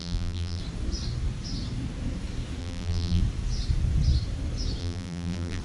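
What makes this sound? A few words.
bird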